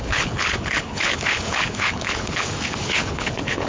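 Crunching footsteps on gritty asphalt, a quick, even run of steps that grows fainter in the last second or so.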